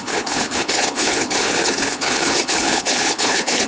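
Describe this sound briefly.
Wood being turned on a lathe: a tool scraping against the spinning workpiece, heard as a dense run of rapid clicks and rasping.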